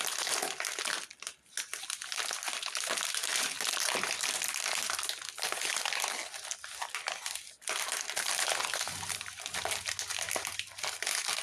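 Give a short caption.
Glossy plastic wrappers of Britannia Treat Jim Jam biscuit packets crinkling as hands squeeze and shuffle a pile of them. The crinkling is almost continuous.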